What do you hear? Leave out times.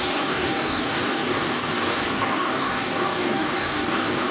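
Wood-plastic composite fence panel extrusion line running: a steady mechanical hum and hiss with a thin, constant high whine.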